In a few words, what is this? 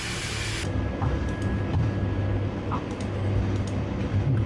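hair dryer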